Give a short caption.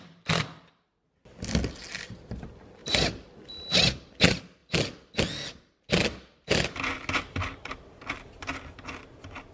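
Irregular short clicks, knocks and clinks of metal tools and fasteners on the light-bar mounting brackets as the bracket bolts are driven in and tightened.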